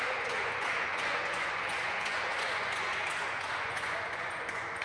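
Small crowd of spectators applauding at the end of a table tennis point, dying away near the end.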